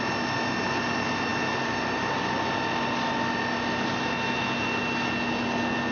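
Heavy diesel engines running steadily, a low drone with a constant whine over it.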